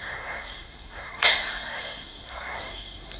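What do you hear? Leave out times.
Irregular clicks and taps of plastic and metal parts as a small alarm clock is put back together.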